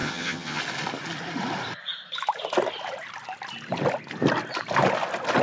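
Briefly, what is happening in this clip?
Water splashing as elephants wade and spray water over themselves with their trunks in a pool, a steady wash of sloshing.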